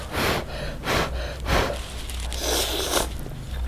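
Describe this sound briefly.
Close-miked slurping and chewing of instant noodles in broth, with irregular wet smacks and sharp mouth clicks.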